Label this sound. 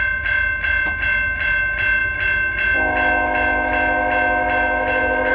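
crossing bell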